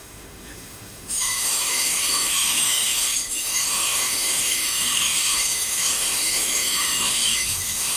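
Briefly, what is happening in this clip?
Steel cleaver blade ground against a bench grinder's abrasive wheel.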